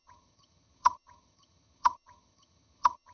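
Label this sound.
water drop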